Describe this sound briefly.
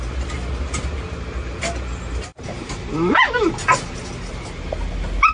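Siberian husky puppies play-wrestling.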